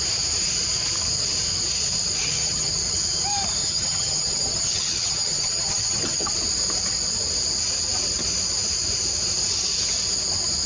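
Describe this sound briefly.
Steady high-pitched chorus of forest insects, a constant two-toned buzz.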